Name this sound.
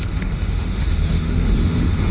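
car horn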